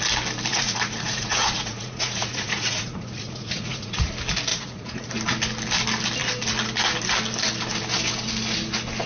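Plastic wrapper of a basketball trading-card pack crinkling and rustling as gloved hands tear it open and pull the cards out, in irregular crackles.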